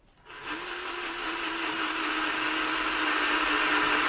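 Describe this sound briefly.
Ryobi cordless drill running steadily with a small bit drilling into a motorcycle handlebar.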